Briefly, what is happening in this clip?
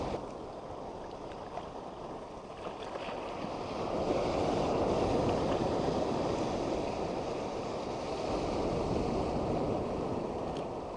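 Sea surf washing over a shallow rock reef.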